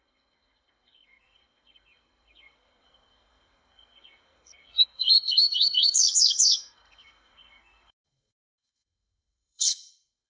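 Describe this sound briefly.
Double-collared seedeater (coleiro) singing.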